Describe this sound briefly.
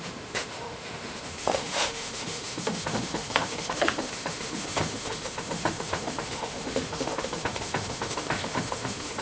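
Fine 3000-grit sandpaper rubbed by hand back and forth over a plastic headlight lens to take off the oxidation.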